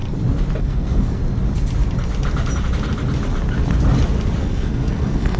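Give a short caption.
Bombardier Variotram low-floor tram running along its line, heard from inside the passenger cabin: a steady low rumble of wheels on rails.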